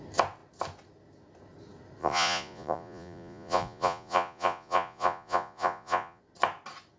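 Kitchen knife slicing small red onions on a cutting board: a few separate cuts, then a quick even run of knife strokes against the board, about three a second, in the second half.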